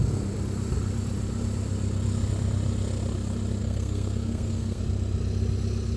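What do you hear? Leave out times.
Single-engine high-wing light airplane taxiing at low power, its piston engine and propeller running steadily.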